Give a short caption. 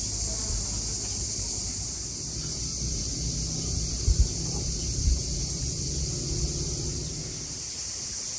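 Insects, crickets by the sound of it, chirring in a steady high-pitched drone.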